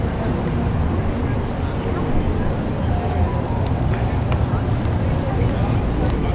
Soundscapes > Urban
Champs-Elysees
Street sounds, avenue des Champs-Élysées in Paris, France, April 10, 2025 at around 6:15 PM. Fifteen minutes, recorded at low level to preserve dynamics, no editing or post-processing. Traffic noises, people walking and talking in many languages, heavy pedestrian traffic, rush hour.